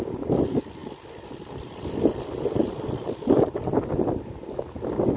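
Wind buffeting the microphone of a phone carried on a moving road bicycle, an uneven low rumble that swells and dips.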